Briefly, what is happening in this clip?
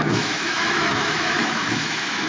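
Hot oil with whole spices sizzling in a large pan.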